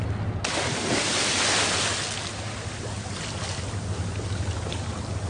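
A sudden big splash into water about half a second in, then a rush of spray that dies away over the next two seconds, consistent with someone jumping into cold sea water. Steady wind buffets the microphone throughout.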